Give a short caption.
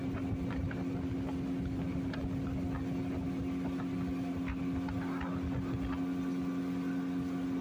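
Engine of a wooden longboat running steadily under way, a constant drone that holds one pitch.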